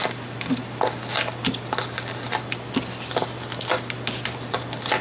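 Stampin' Dimensionals foam adhesive dots being peeled one by one off their backing sheet and pressed onto cardstock: a run of irregular small clicks and light paper rustles.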